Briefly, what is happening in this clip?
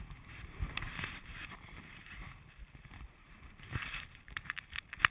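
Wind buffeting a paratrooper's GoPro microphone during a parachute descent: a rough, steady rumble.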